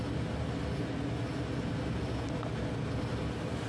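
Steady low background rumble with a faint click about two and a half seconds in.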